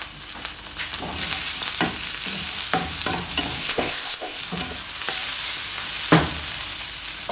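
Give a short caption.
Chopped red onions sizzling in hot oil in a nonstick frying pan.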